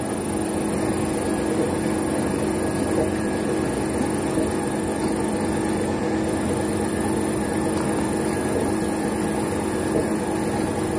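Electric irrigation pump motor running with a steady hum: several constant tones over an even noise.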